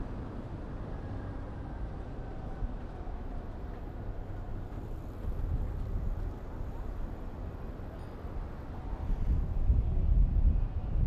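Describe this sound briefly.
City street traffic: vehicles passing.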